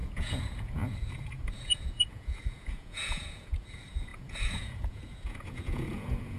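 Wind buffeting the microphone and water slapping against the hull of a Sea-Doo personal watercraft sitting on the lake, with a few short splashy swells. A low steady engine hum comes in about five and a half seconds in.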